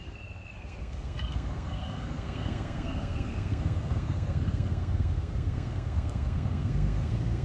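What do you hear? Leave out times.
Road traffic: a motor vehicle passes.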